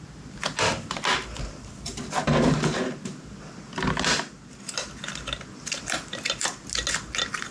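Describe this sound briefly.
Clear slime being handled by hand.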